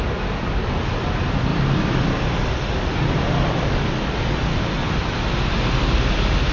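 Steady city street traffic noise: vehicle engines running low and steady, with tyres on a wet road.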